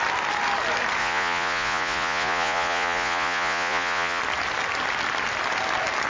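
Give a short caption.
Audience applauding: steady, dense clapping with a few voices calling out above it.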